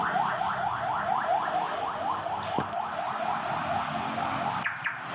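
Aftermarket car alarm siren sounding on a Honda Civic: a fast run of rising whoops, several a second, that changes to a different tone about three seconds in.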